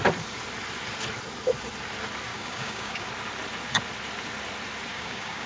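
Meat and vegetables sizzling steadily in a cast-iron Dutch oven over charcoal, with a few sharp knocks of a wooden spatula against the pot, at the start and again about three and a half seconds in.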